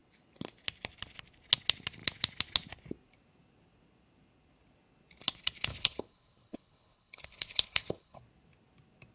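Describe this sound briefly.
Small plastic bottles and containers being handled: caps clicking open, and sprinkles and beads rattling as they are shaken out onto clear slime. The clicks and rattles come in short groups with quiet gaps between, the longest and densest group a rapid run of clicks.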